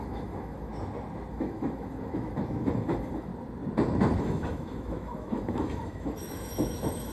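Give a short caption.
A train running slowly over curved track as it reverses through a switchback, heard from inside the car.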